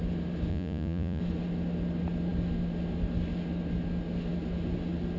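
Wall-mounted air conditioner running with a steady low hum and rumble.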